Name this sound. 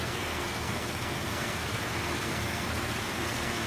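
factory machinery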